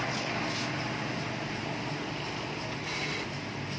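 A steady low background engine hum, with no speech over it.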